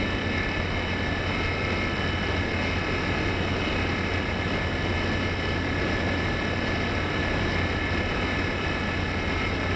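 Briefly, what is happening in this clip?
Slow Stick RC plane's electric motor and propeller running steadily at full throttle during a climb, heard from the onboard camera: a high whine with several fixed tones and a low hum over a steady rushing noise.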